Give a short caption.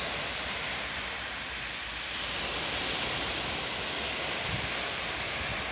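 Small sea waves breaking and washing up a pebble beach.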